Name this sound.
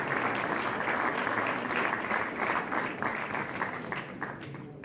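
applause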